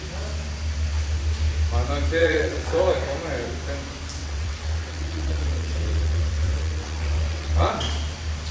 Antoniusschacht, Zürich, Schweiz - Tunnelbau S-Bahn
Zürich, Switzerland, 8 May, ~14:00